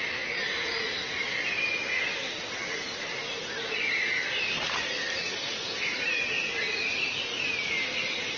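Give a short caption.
Many small birds chirping and calling over a steady background hiss, with a single sharp click late on.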